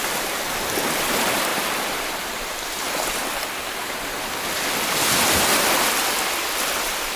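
Sea surf washing in, a steady rush that swells to a peak about five and a half seconds in.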